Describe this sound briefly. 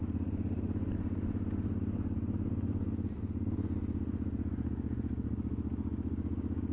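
KTM 990's V-twin engine running at low, steady revs.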